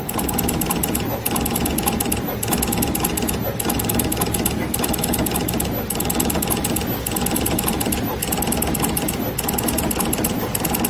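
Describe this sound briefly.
Automatic multi-nozzle PVC label dispensing machine running: a steady motor hum with frequent clicks as its gantry moves the dispensing heads over the mould.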